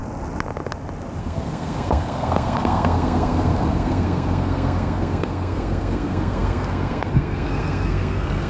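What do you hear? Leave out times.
Blizzard wind buffeting the microphone over the steady hiss of traffic on a snowy road, with a few sharp clicks.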